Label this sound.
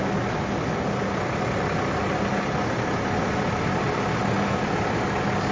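machinery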